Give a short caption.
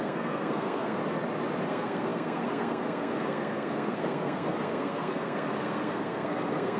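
New York City subway train running through an underground station, with a loud steady rumble of wheels on rail.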